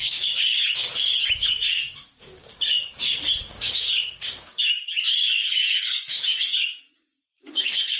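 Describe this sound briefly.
A flock of budgerigars chirping and chattering in bouts broken by short pauses.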